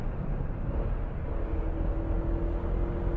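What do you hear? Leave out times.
Honda ADV160 scooter's single-cylinder engine running steadily under load while climbing a hill, under a dense steady rush of wind noise.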